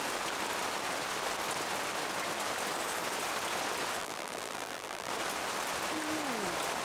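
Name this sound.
rain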